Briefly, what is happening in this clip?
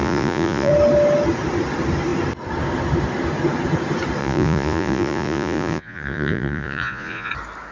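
Jet airliner cabin noise: a steady engine and air drone with a low hum, heard from a window seat in flight and on descent.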